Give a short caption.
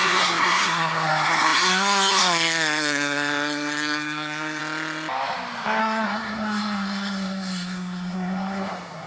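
Rally cars driven flat out, one after another. Their engines rev high and drop sharply on gear changes and lifts.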